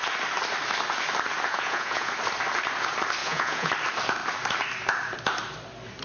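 Audience applauding, many people clapping at once; the applause dies away about five and a half seconds in.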